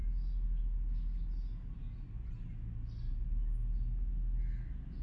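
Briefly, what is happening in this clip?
Birds calling: short high chirps repeating in quick runs, with a few lower calls in pairs, over a steady low rumble.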